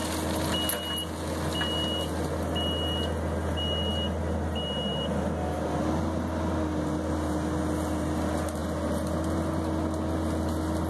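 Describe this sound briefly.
Kubota SVL90-2 compact track loader's diesel engine running steadily under load while its Fecon forestry mulcher head spins and chews through brush and saplings, with occasional cracks of splintering wood.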